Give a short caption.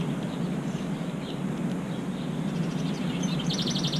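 Backyard songbirds chirping.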